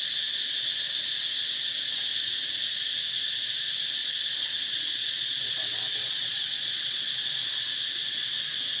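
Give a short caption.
Steady, high-pitched chorus of insects droning evenly.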